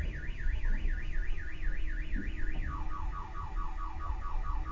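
Car alarm sounding, probably set off by the earthquake shaking. It sweeps up and down about four times a second, and near the end switches to a lower, quicker warble, over a heavy low rumble.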